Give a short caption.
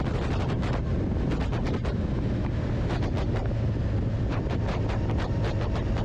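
A vehicle engine running while travelling, with heavy wind noise on the microphone.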